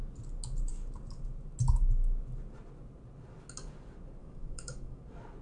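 A few scattered clicks of computer keyboard keys and a mouse, spaced irregularly, with a slightly louder one about one and a half seconds in.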